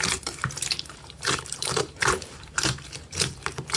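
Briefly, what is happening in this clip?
Slime being squished and pressed by hand: a dense run of irregular wet clicks, pops and crackles, first from golden slime packed with small foam beads.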